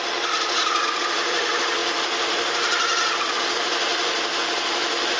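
Metal lathe running as a parting tool cuts through spinning hex bar stock to part off a jam nut: a steady rasping cutting noise over the lathe's hum, with a faint higher whine that comes and goes twice.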